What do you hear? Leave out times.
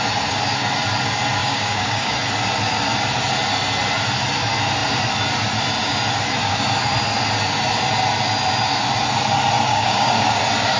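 Handheld hair dryer running steadily, blowing air into a dog's thick fur; the steady rush shifts a little in tone as the nozzle is moved over the coat.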